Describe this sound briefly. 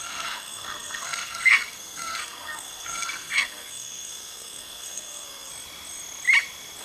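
Yellow-faced parrots (Alipiopsitta xanthops) calling.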